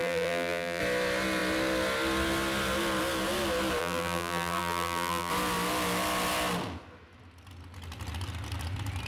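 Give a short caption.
Modified 4x4 pulling truck's engine at full throttle through open headers, dragging a weight-transfer sled.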